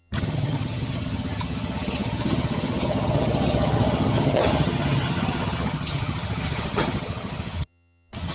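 An engine running steadily with an even, low, pulsing hum. A few sharp snaps sound over it, the loudest about halfway through.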